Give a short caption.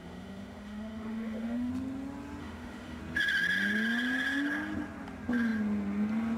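BMW E36 M3 rally car's straight-six engine revving hard, its pitch climbing and dropping again and again through gear changes. Its tyres squeal in several short spells.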